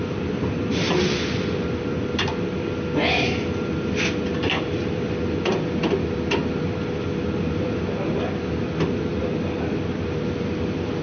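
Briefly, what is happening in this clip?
Screwdriver work on a fuel dispenser's sheet-metal cabinet: scattered light clicks and knocks from the screwdriver, screws and panel.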